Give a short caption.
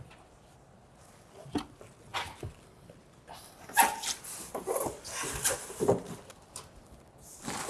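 Expanded polystyrene (styrofoam) packing squeaking and creaking as it is handled.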